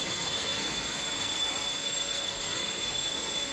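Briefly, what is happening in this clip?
Heavy machinery on an offshore platform running steadily and very loudly, with a constant high-pitched whine over the noise.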